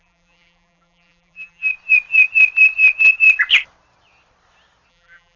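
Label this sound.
bird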